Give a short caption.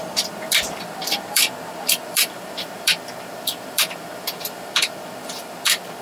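Small glass gel polish bottles clicking as they are picked up and set down on a shelf and knock against one another.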